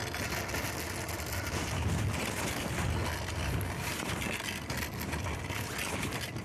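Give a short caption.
Fabric rubbing against a phone microphone in a pocket.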